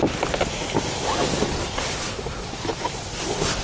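Car seat belt webbing being pushed and pulled through the plastic belt guide of a child car seat: fabric strap rustling over plastic, with a few light knocks in the first second.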